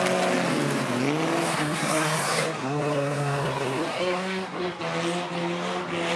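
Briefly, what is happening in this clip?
Several banger racing cars' engines running hard together, their pitches holding and shifting as the drivers lift and accelerate.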